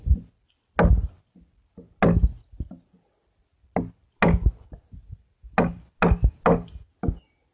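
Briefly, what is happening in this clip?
Chisel being struck to chop and clean up the corner of a white pine tenon.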